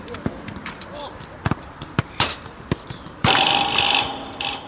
monheim, sportplatz, fussballtraining
soccer training on a sunday morning
project: :resonanzen - neanderland soundmap nrw: social ambiences/ listen to the people - in & outdoor nearfield recordings
18 April, 13:36